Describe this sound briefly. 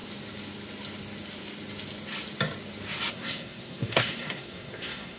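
Tofu frying quietly in a frying pan, with a utensil stirring and turning the pieces.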